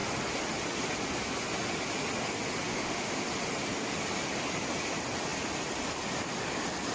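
Muddy floodwater rushing through a flooded street as a fast torrent, making a steady, unbroken rushing noise.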